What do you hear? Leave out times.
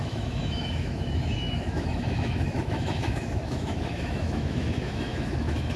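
Double-stack intermodal freight cars rolling past on steel wheels: a steady low rumble with rhythmic clicking of wheels over rail joints and a few faint, brief high wheel squeals.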